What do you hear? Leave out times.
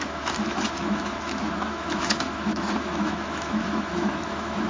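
Epson XP-8500 inkjet photo printer running its print-head alignment job, its motors whirring steadily in a repeating pattern as paper feeds through.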